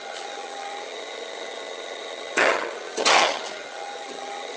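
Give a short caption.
BOLA Junior bowling machine humming steadily with its wheels spinning.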